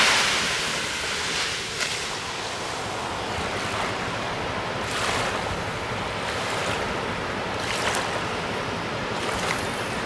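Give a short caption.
Sea surf washing on a beach, with some wind.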